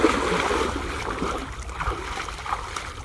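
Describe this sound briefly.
River water splashing and sloshing around a person wading through shallow water.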